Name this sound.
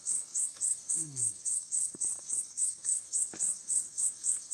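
insect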